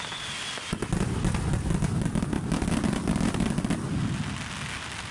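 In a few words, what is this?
fireworks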